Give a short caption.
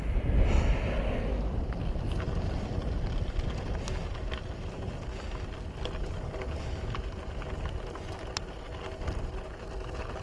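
Wind buffeting the microphone over the steady rumble of a loaded mountain bike's tyres and drivetrain riding up a dry gravel climb, with a few small clicks.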